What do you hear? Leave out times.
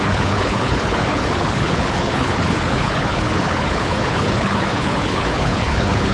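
Mountain stream water rushing, a steady, even noise that does not change.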